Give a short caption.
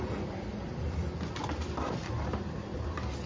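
Handling noise from a CRT TV circuit board being turned over by hand: several short knocks and scrapes over a steady low rumble.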